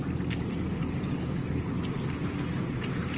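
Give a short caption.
Steady low rumble of a Coast Guard patrol boat's engine as it runs out of the harbour.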